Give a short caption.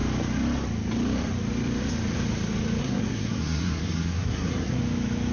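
ATV engine running under way, with a heavy low rumble.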